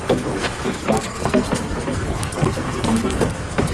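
Small waves lapping and slapping against a boat's hull, in irregular knocks and splashes, over a low rumble.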